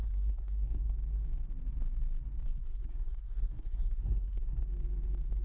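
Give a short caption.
LADA 2104 driving, heard from inside the cabin: a steady low engine and road rumble.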